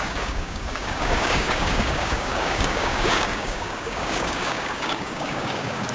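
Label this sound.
boat wake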